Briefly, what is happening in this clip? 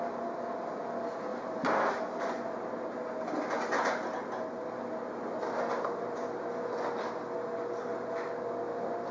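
Scattered light knocks and taps of a cookie cutter being pressed through rolled shortbread dough onto a stainless steel counter.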